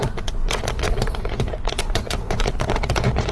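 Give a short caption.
Hard plastic parts of a Nerf blaster clicking, knocking and rattling as they are handled and worked apart by hand.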